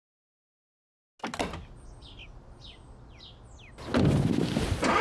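A car door shuts with a sharp double knock about one and a half seconds in, while birds chirp faintly. About four seconds in a much louder sound starts, the car's engine being started.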